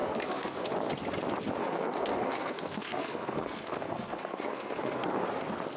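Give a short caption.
Mountain bike descending fast on a dirt forest trail, heard from a helmet-mounted camera: steady tyre noise on the dirt with constant rattling and many short clicks and knocks from the bike over roots and bumps.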